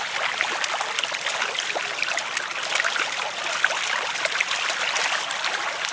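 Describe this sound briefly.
Many fish thrashing at the surface of shallow water: a constant churning, splashing patter of water with many small splashes.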